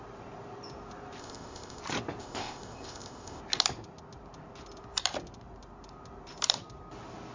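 Jelly slime being poked, pulled and pressed by hand, giving about half a dozen short wet clicks and pops spread from about one and a half to six and a half seconds in, over a faint steady hum.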